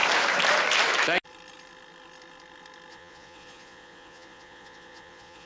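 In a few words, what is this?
audience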